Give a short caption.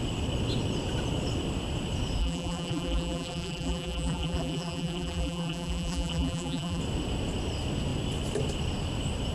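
Outdoor ambience of a steady high insect hum.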